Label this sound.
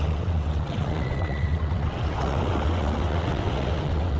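waves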